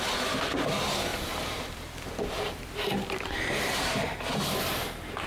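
A hand-dovetailed wooden drawer slid in and out of its cabinet opening, wood rubbing on wood in several swells with a few light knocks. It is a snug test fit, the drawer rubbing wherever it is still tight.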